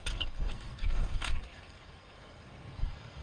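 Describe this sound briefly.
Steel coil spring of an electric-fence spring gate, stretched out of shape, clinking and rattling as it is handled.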